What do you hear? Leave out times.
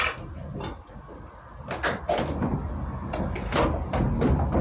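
Machinery of a working windmill turning in the wind.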